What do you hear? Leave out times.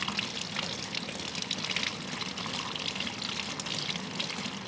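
Handheld shower head spraying water onto wet hair and splashing into a shampoo basin, a steady running hiss with small crackles.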